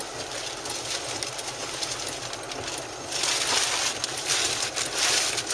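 Rushing wind-and-road noise inside a car on a rain-soaked highway in a storm, with scattered faint ticks. It grows louder about three seconds in and cuts off abruptly near the end.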